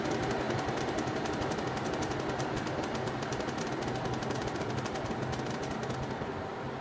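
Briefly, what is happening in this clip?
Glass electric kettle heating water.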